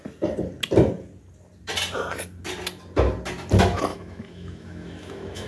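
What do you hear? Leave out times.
Sharp clicks and clinks of steamed snail shells and dishware being handled on a plate, scattered irregularly.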